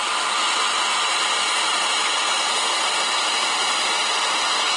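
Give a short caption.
Gas torch burning with a steady rushing hiss, its flame played into a ceramic melting dish to melt down recovered metal.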